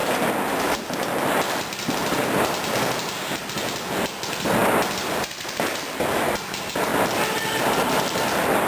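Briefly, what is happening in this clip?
Several paintball markers firing rapid, overlapping strings of shots in an indoor hall, making a dense, continuous crackle of pops with short surges.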